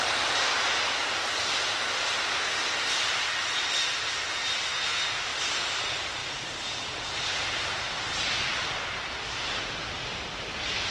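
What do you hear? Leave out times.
Boeing 737-800's twin jet engines at takeoff power during the takeoff roll.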